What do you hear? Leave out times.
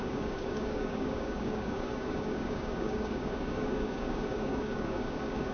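Steady machine hum: an even noise with a few steady low tones.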